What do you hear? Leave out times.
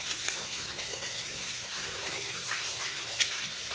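Water running and trickling into a garden pond, a steady noisy wash.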